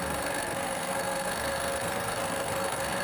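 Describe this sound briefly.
Siruba industrial overlock machine running at a steady speed, stitching and knife-trimming the edge of a strip of fabric, with a constant motor whine.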